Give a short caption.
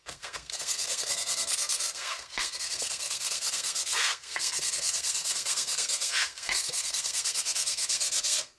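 Sandpaper rubbed by hand over a fiberglass rocket coupler tube, scuffing its outside so the switch band's epoxy will grip. Long stretches of steady scraping, broken by short pauses.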